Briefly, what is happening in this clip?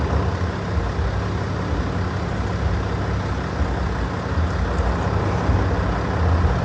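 Road vehicle engines idling, a steady low hum.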